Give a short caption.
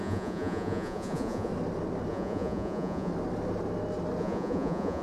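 Inside an Optare Solo single-deck bus on the move: its diesel engine and drivetrain run steadily, with a slowly shifting pitch under road rumble and a few brief clicks and rattles.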